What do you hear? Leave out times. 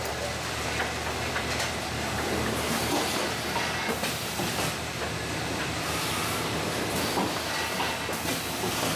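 Tray former/loader and shrink-wrap packaging line running: a steady machine hum and hiss.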